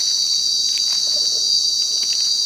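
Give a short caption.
Dense chorus of forest insects.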